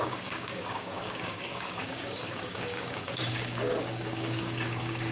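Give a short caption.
Metal spatula scraping and knocking against an aluminium cooking pot as a thick jackfruit stew is turned over.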